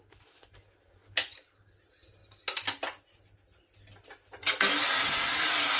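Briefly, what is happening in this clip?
A run of light clicks and knocks as a timber board is handled and measured with a tape measure.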